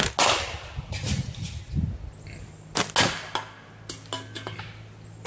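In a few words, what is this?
slingshot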